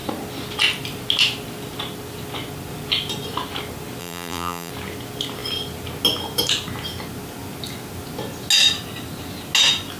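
Metal fork and knife clinking and scraping against a ceramic plate as food is cut and picked up: a scattering of short, sharp clicks, the two loudest about a second apart near the end.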